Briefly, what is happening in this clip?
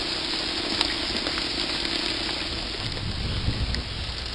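Steady summer rain shower pattering down, with many sharp drops ticking and splashing into water.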